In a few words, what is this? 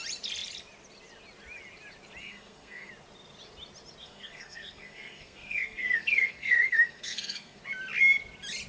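songbird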